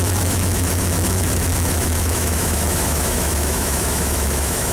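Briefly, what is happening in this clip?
Single-engine light airplane's engine and propeller heard from inside the cockpit during landing.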